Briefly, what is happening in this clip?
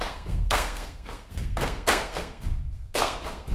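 A group of people clapping and stamping their bare feet on a wooden parquet floor as they dance.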